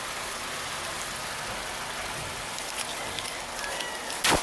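A single loud bang about four and a half seconds in: HHO (oxyhydrogen) gas igniting in a hand-held metal tube tester, over steady engine noise.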